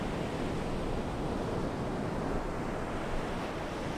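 Sea surf breaking and washing ashore: a loud, steady rush of noise.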